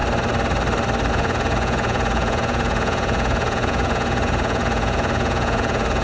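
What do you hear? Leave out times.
Super 8 film projector running: a steady whir and hum that does not change, with no other sounds.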